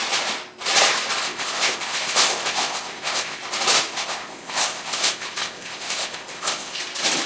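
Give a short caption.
Aluminium foil crinkling and crackling as it is pressed and crimped around the rim of a baking pan.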